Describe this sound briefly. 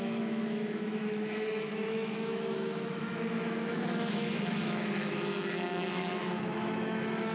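Several Mini Stock and Hornet four-cylinder race car engines running at speed together on the oval, their pitches rising and falling as the cars lap and pass.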